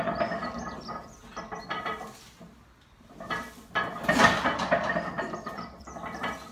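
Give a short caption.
Heavily loaded barbell in rack pulls, set down on the power-rack pins and pulled off again.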